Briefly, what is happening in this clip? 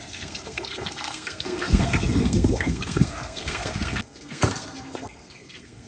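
Wood fire crackling under a wok.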